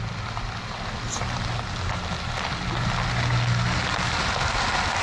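A Jeep approaching on a dirt road: a low engine hum with the crackle and pops of tyres rolling over gravel, growing louder as it nears.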